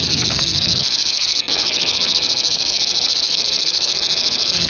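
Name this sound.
crickets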